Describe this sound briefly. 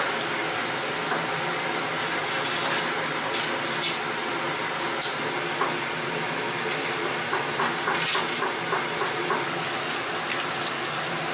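Large stockpot of dark braising liquid at a rolling boil, a steady bubbling hiss, with liquid splashing and pouring as a perforated metal strainer basket is dipped in and lifted out, and a few sharp metal clinks.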